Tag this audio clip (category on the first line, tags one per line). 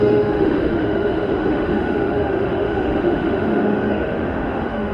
Sound effects > Vehicles
vehicle
field-recording
winter
transportation
city
tramway
tram